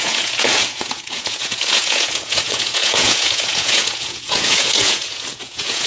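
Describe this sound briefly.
Packaging of a mailed circuit board being unwrapped by hand.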